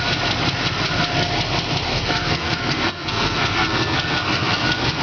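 Original Oldsmobile 350 V8 idling steadily and a little shaky, with a rapid, even pulse from the firing through the glasspack exhaust. The owner says this engine has an exhaust manifold leak on the left side and needs a lifter.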